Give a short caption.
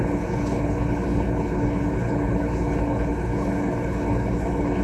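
A battery-fed electrical device, wired to 12 or 24 volts, hums steadily with a constant mid-pitched tone over a low rumble and a fan-like hiss. The sound is even and unchanging.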